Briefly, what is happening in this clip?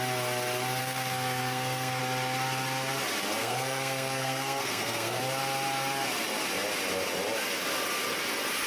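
A sawmill band saw runs and rips a board lengthwise, giving a steady, loud noise of the blade cutting wood.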